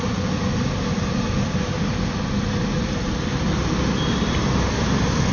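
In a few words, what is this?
deep frying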